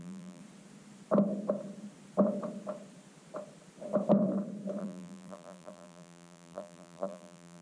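Lake ice cracking: a dozen or so sharp cracks and pings, the loudest about a second and a half, two and four seconds in, with fainter ones later, over a steady low hum.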